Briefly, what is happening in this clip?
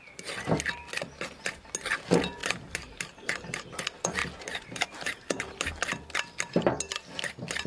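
Metal utensil mashing ripe banana and brown sugar in a glass mixing bowl.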